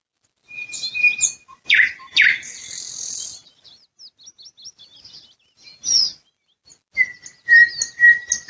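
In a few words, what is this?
nightingale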